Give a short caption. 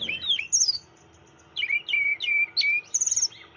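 Caged hill blue flycatcher singing in lively, varied phrases of high whistles and rapid trills, with short pauses between the runs.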